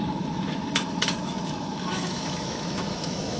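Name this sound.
frying meat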